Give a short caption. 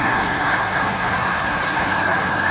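Tractor diesel engine running hard at high revs, pulling against a trolley stuck in mud.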